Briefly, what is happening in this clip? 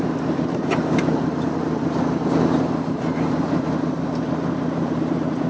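A work boat's engine running steadily, heard from on board as an even, unbroken hum.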